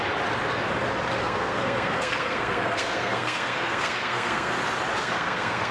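Steady hum of an indoor ice rink during a hockey game, with a few short clicks and scrapes from sticks, puck and skates on the ice.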